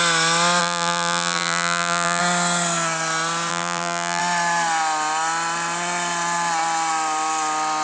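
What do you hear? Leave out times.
Two-stroke gasoline chainsaw running at high revs while cutting through a thick tree trunk, its pitch wavering as the chain bites into the wood.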